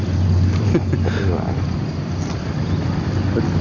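A steady low hum with one sharp click about a second in and brief faint voices.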